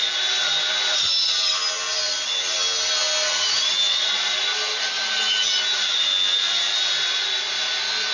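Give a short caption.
Cordless angle grinder with a chainsaw carving disc cutting into a block of ash wood: a steady motor whine that sags and recovers in pitch as the disc bites into the wood and eases off.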